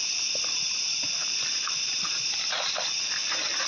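Forest insects droning steadily in a high, even pitch, with a few footsteps and scuffs on the dirt trail about three quarters of the way in.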